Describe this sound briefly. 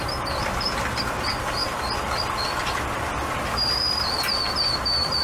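HO-scale model freight train rolling along the layout's track: a steady low rumble of wheels on rail with a wavering high squeak in quick chirps, and a few sharp clicks.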